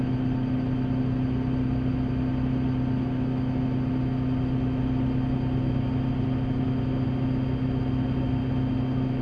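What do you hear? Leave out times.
Rotorway experimental helicopter's engine and rotor running steadily, heard inside the cockpit as a constant deep drone with a low hum.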